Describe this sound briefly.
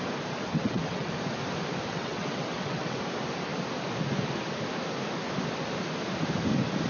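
Steady rush of the Kinchkha waterfall and its rocky river, an even roar of falling water.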